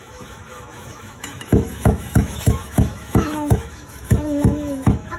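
Bolo machete chopping into a green bamboo tube: about ten sharp strikes, roughly three a second, starting about one and a half seconds in.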